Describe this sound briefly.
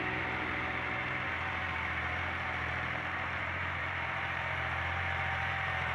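Massey Ferguson 260 turbo tractor's diesel engine running steadily under load while it works the field with a rear-mounted tillage implement.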